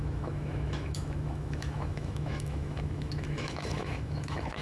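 Close-up eating sounds: mouth chewing with small wet clicks, then chopsticks clicking and scraping against a rice bowl in a quick cluster near the end, the loudest sounds here. A steady low hum runs underneath.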